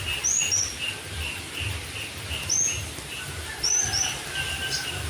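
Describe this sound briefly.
Wild birds calling.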